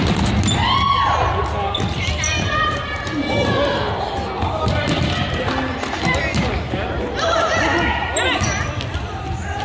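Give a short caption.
A futsal ball being kicked and thudding on a hardwood gym floor again and again during play, with voices calling out over it, in a large gym hall.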